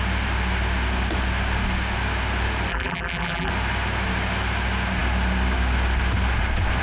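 Steady low hum and hiss of background noise, with one sharp click about a second in.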